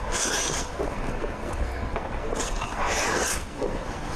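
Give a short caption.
Close-miked eating sounds: a person biting into and chewing a piece of fried pastry.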